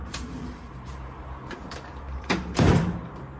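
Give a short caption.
Kitchen handling sounds: a freezer drawer and a microwave oven door opening and shutting with sharp clacks.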